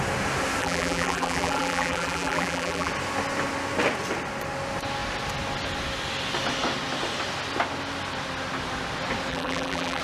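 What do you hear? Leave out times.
Demolition excavator's diesel engine running steadily with a hydraulic whine as its grab tears at brickwork.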